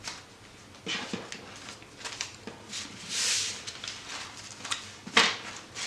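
Paper banknotes handled on a tabletop: bills rustling and sliding as stacks are gathered, with scattered light taps and one sharp knock about five and a half seconds in, the loudest sound, as the bundle is squared up.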